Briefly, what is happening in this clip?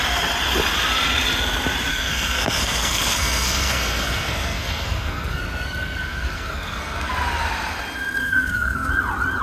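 Police escort car sirens.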